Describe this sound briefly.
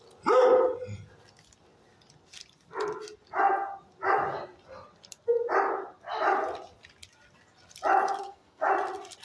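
Dog barking.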